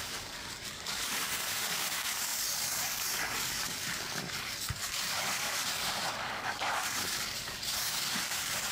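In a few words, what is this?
sponge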